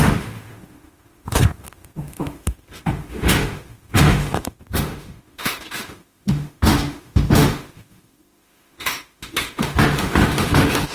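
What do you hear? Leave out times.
Repeated loud banging on a front door.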